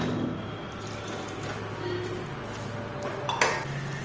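Chopped drumstick leaves being mixed by hand in a stainless steel pot: a quiet rustle and scrape, with a single sharp clink of metal a little before the end, over a low steady hum.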